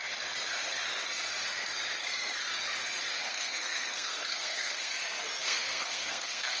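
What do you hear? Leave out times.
1932 Ford AA truck's four-cylinder engine running steadily on its first start, a loud, dense mechanical clatter with no change in speed.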